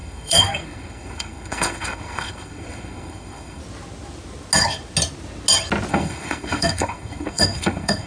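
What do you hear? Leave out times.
A wooden-handled utensil stirring chopped cabbage and pickled red ginger in a ribbed glass bowl.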